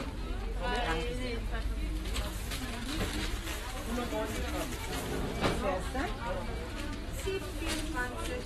refrath, markplatz, wochenmarkt, gemüsestand
morgens am markt - gemueseverkäufer und kunden, papiertüten und kleingeld
soundmap nrw
social ambiences - topographic field recordings